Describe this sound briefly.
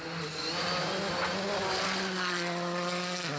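Rally cars on a gravel stage, their turbocharged four-cylinder engines revving hard.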